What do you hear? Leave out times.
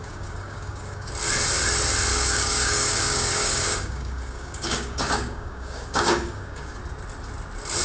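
JOOKE computer-controlled pattern sewing machine stitching pocket flaps held in a template.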